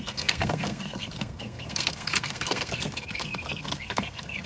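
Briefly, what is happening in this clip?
Young quail chicks cheeping faintly while they move and peck about a brooder, with irregular light taps and scratches on the paper towel and the plastic feeder.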